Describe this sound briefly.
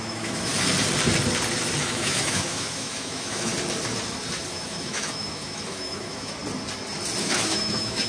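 Cordless stick vacuum running with a steady high whine while its floor head sucks up confetti and sequins from a rug, the pieces rattling and clattering up into the bin. The clatter comes in several louder surges as the head passes over thicker patches.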